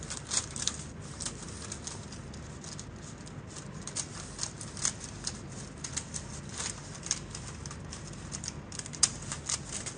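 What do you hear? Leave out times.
Scissors snipping through a rhinestone transfer sheet and its plastic protective film: a run of small, irregular clicks and crinkles as the blades close and the film shifts.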